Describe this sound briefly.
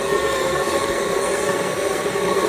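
Capresso Infinity burr coffee grinder running steadily, grinding coffee beans at its extra-fine setting.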